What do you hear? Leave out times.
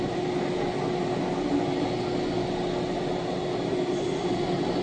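Electric train standing at a station platform, its onboard machinery giving a steady hum with one constant tone.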